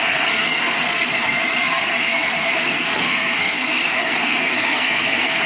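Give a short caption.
Horizontal bandsaw mill blade cutting lengthwise through sonokeling (Indian rosewood) timber, a steady sawing noise.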